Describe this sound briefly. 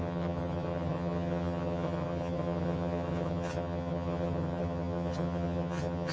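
An electric train running steadily, heard from the driver's cab.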